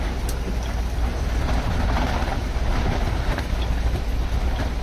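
Storm-force wind buffeting a pop-up camper, heard from inside: a steady heavy rumble of wind with the canvas walls flapping, and a few short sharp clicks.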